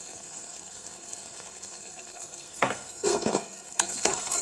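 A spoon scraping and knocking against the side of an aluminium pressure cooker as potato curry is stirred, starting about three seconds in, with irregular clinks and scrapes. Under it is a steady sizzling hiss of the masala frying.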